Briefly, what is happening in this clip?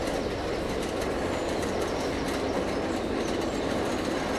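Untamed, a Rocky Mountain Construction hybrid roller coaster, at speed: the train's wheels rumbling and clattering along the track, a loud, steady rush with some wheel squeal.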